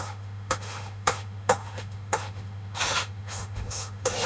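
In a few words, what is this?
bowl scraping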